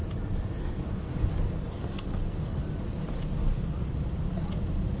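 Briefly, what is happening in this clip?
Wind rumbling steadily over the microphone of a moving bicycle, with a few faint short ticks.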